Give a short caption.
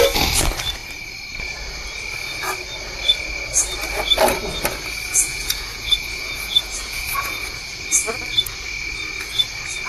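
Crickets trilling steadily in a high tone. Over them, a motor starter's contactor is handled and worked loose from its box.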